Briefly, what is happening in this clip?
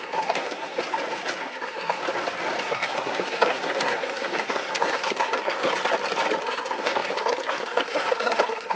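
Pedal-powered ice shaver running steadily, its bicycle chain driving the cutting drum as it shaves ice, with a continuous rapid rattling whir.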